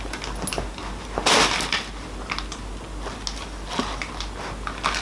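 Crinkling and rustling of clear plastic treat packets being handled, in irregular crackles with a louder rustle about one and a half seconds in.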